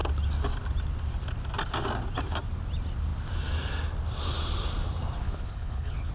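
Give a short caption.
Steady low wind rumble on the microphone, with a few light clicks and taps of hands and a knife on the frame of an Align T-Rex 550E electric model helicopter.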